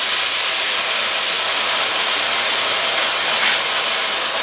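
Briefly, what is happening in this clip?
Steamed ash gourd tipped into hot ghee and oil in an aluminium karahi.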